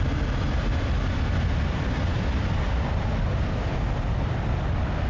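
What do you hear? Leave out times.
Boeing 737-800's CFM56 turbofan engines spooling up to takeoff thrust as the airliner starts its takeoff roll.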